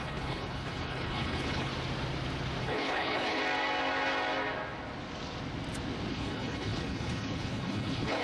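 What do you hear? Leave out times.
Norfolk Southern SD70ACe locomotive horn sounding as the freight approaches.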